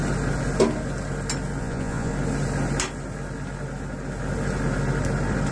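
Steady hum and hiss around a flame grill where burger patties are cooking, with three sharp clicks of utensils about one, one and a half and three seconds in. The hum drops a little after the third click and comes back up.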